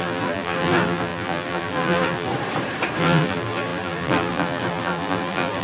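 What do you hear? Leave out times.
Metalworking machinery clattering.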